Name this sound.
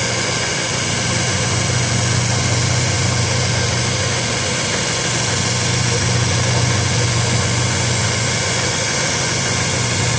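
belt sander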